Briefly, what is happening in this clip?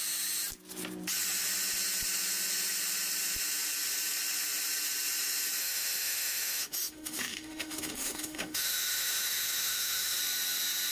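Cordless drill boring into a steel rivet on a truck frame's spring hanger bracket, the motor running with a steady high whine.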